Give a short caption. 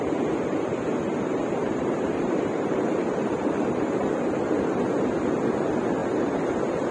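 Steady rush of a muddy river running high, its fast water churning and foaming.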